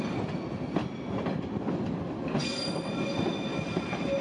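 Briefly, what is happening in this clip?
Kyiv Metro train rolling through depot-yard points and curves: steel wheels clicking over rail joints and switches.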